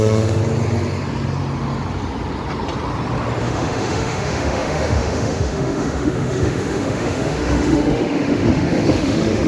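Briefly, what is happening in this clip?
A 71-605 (KTM-5M3) tram approaching along the tracks and pulling into the stop. It grows steadily louder.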